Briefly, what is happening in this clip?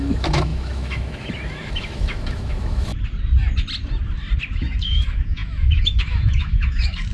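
Wild birds chirping and calling, many short high chirps and little rising-and-falling calls, over a low uneven rumble.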